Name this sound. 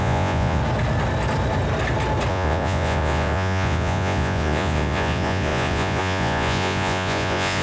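freight train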